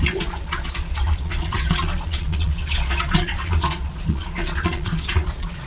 Emajõgi delta, rubber tires on dock
A recording made from 2 binaural mics placed in some tires on the shore of the Peipsi lake.
Estonia, 5 August 2008, 23:04